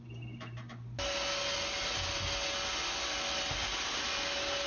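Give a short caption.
Robot vacuum cleaner running.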